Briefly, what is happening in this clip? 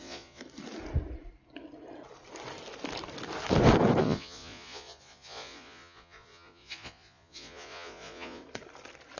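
Rustling and crunching of forest undergrowth: footsteps and hands moving through moss and twigs while picking mushrooms, with a few sharp clicks.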